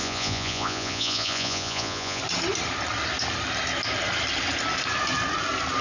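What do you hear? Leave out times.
Banana-dough biscuits deep-frying in hot oil in a kadhai on medium heat: steady bubbling and sizzling of the oil, with scattered sharper crackles.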